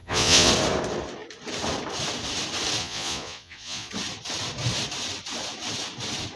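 Electrician's fish tape being pushed by hand through a wall conduit, scraping against the inside of the pipe in short repeated pushes, about two or three a second.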